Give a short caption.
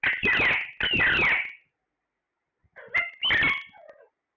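Alexandrine parakeets calling: a few short calls.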